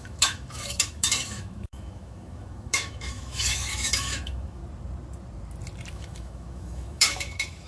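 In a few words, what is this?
ladle and pot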